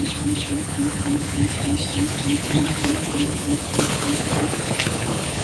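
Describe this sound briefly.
Forest ambience.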